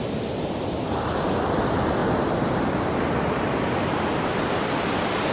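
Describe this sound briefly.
Ocean waves breaking on a beach.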